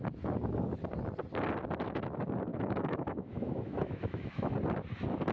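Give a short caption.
Heavy, gusty wind buffeting the microphone of a phone filming from a moving vehicle, over steady road and engine noise.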